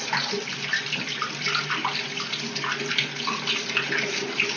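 Hot water running from a kitchen mixer tap into a stainless steel sink, splashing steadily over a hand held in the stream to feel whether it has turned warm.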